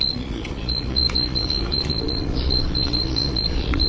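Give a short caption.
Miyako stand fan's control panel giving a quick run of short high beeps over a faint steady hum.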